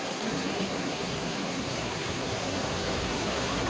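A river running steadily below: an even, rushing hiss of flowing water.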